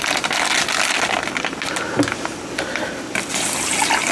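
Plastic MRE beverage bag crinkling as it is handled and opened, with many small crackles, loudest in the first second or so. Near the end, water from a bottle starts pouring into the bag.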